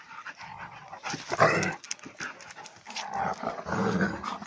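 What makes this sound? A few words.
dogs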